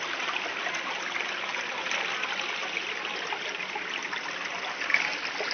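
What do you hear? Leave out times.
Shallow forest river running over rocks and stones, a steady babbling rush of water.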